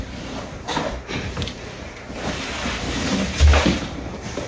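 Cardboard scraping and rustling as a large telescope box is slid up out of its outer shipping carton, with one dull thump about three and a half seconds in.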